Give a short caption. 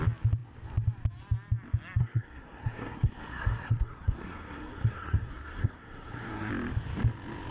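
Motocross bike's engine revving up and falling off again and again while being ridden hard, with wind blasting the microphone and frequent low thumps and clatter as the bike hits bumps and ruts.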